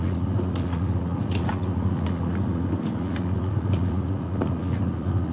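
Raw chicken wings being mixed by hand in a plastic bowl: wet squishing and slapping of the meat, with scattered short clicks, over a steady low hum.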